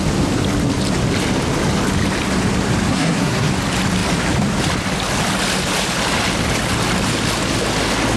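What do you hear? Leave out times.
Wind-driven waves splashing and lapping in a steady wash, with gusting wind buffeting the microphone.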